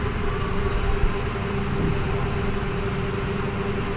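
A steady mechanical hum with one constant tone running underneath.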